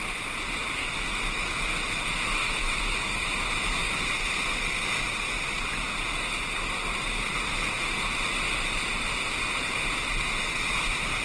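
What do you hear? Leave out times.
Steady rush of whitewater rapids around a kayak, with a few brief louder splashes.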